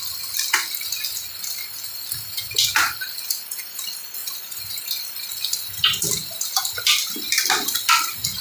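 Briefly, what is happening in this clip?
Heavy rain mixed with hail falling on wet, puddled ground.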